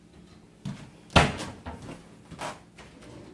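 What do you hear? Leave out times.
Kitchen cupboard sounds while a bowl is fetched.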